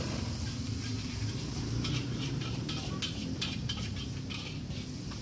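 Metal spatula stirring and scraping fried rice in a steel wok, with sizzling and a quick run of clinks against the pan about one and a half to three and a half seconds in. A steady low rumble runs underneath.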